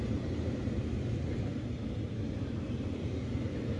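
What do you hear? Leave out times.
A long freight train of double-deck car-carrier wagons loaded with new cars rolling past on the rails: a steady, loud rumble of wheels and wagons.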